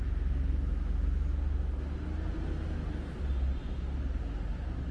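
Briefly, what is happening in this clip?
Busy city street traffic: the low rumble of buses and cars running and passing, their engine pitch rising and falling.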